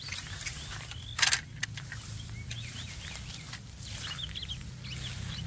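Small birds chirping over and over, with a steady low hum underneath and a brief rustle about a second in.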